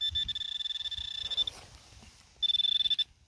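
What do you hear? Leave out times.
Handheld metal-detecting pinpointer sounding a steady high-pitched alarm tone in four bursts as it is probed around the dug hole, signalling metal close to its tip. The first burst is fainter.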